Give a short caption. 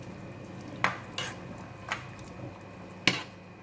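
Metal utensil stirring flat rice noodles in a stainless steel saucepan of boiling water.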